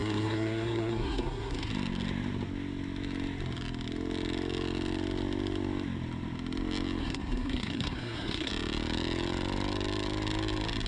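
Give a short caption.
Motocross bike engine running hard on a dirt track, its pitch repeatedly rising and falling with throttle and gear changes, close up as the rider hears it.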